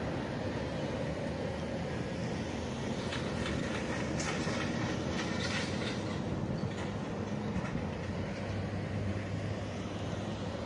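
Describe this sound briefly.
A CSX freight train rolling along the line out of sight, a steady rumble and rail clatter that slowly fades.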